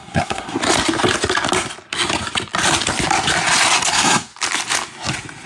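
A cardboard Prizm basketball blaster box being opened by hand and its foil-wrapped card packs pulled out: irregular crinkling, rustling and clicking, with short pauses about two seconds in and again after four and a half.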